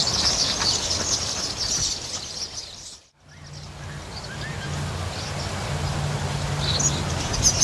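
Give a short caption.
Many small birds chirping over a steady outdoor hiss.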